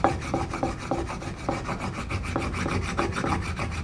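A stick of polishing compound rubbed in quick back-and-forth strokes, about three or four a second, on a tulip poplar strop paddle, charging the wood to strop a hatchet edge.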